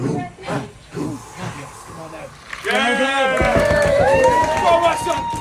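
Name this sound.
breathing, cheering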